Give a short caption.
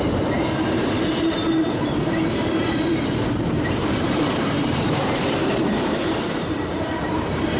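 Intermodal freight train of double-stacked container cars and trailer-carrying flatcars rolling past: a loud, steady rush of steel wheels on rail with a steady low tone running through it.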